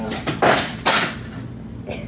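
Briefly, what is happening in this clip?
A cat's long meow.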